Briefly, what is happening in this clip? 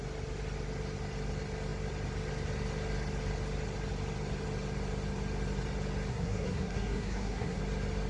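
7.3 IDI V8 diesel of a 1988 International S1654 wrecker tow truck running at steady highway cruise under tow load, heard from inside the cab as a constant loud drone with road rumble.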